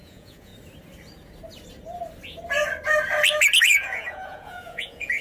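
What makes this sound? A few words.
bulbul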